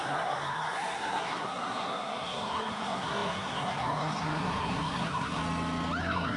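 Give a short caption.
Sirens of passing fire engines and ambulances, several at once: overlapping wails sweeping up and down.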